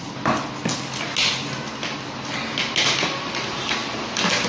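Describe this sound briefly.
Irregular plastic clicks and knocks as a Tefal steam iron's casing, top cover and handle are handled and pressed back together.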